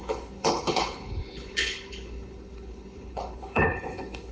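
Kitchen dishes and utensils clattering: several light knocks and clinks, then one sharp, ringing clink near the end.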